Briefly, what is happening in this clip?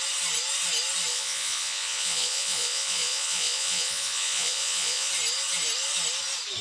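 Angle grinder cutting into a grey PVC pipe as the pipe is turned against the disc.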